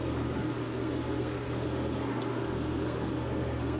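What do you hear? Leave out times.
Steady electrical hum and fan-like whir from an inverter powering an electric heater at about 1,580 watts, drawn from the battery at roughly 31 amps.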